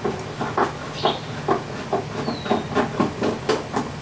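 Light clicks and rattles of hands handling parts at an ATV's opened air intake, about three or four a second, with one short squeak about halfway and a faint steady hum underneath.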